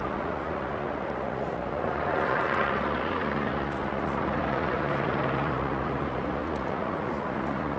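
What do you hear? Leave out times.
City street traffic.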